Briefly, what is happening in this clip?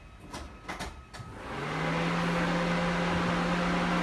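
A few light clicks.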